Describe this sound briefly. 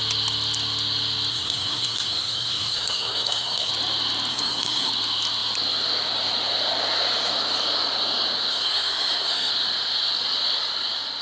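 Night insect chorus, a steady high-pitched chirring, with scattered faint clicks.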